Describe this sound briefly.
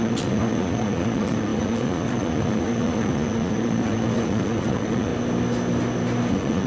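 A steady mechanical hum with a constant high whine over it, and a few faint ticks.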